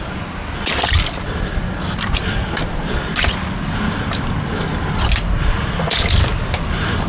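Wet slaps and splats as squid are snatched by hand off a wet concrete deck and dropped into a cooler of ice, a few sharp hits standing out about a half, three and five and a half seconds in.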